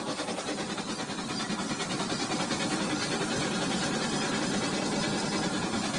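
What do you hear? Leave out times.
Battery-powered toy train running along plastic track.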